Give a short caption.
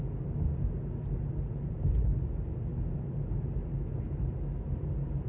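Car driving at steady speed, heard from inside the cabin: a continuous low rumble of road and engine noise, with a few faint clicks.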